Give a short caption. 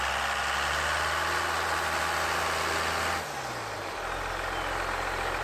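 1994 Dodge Ram 2500's 5.9-litre Cummins turbodiesel pushing the truck through deep snow, its engine speed changing in steps several times as the truck drives forward and backs up.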